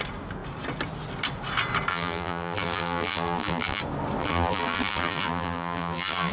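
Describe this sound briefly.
Scattered metallic clinks and clanks of a new brake shoe and its spring being worked by hand into place on a bus's S-cam air drum brake.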